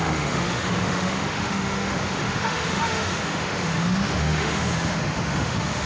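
Busy road traffic heard from above: car and bus engines running and tyres on the road, a steady continuous noise.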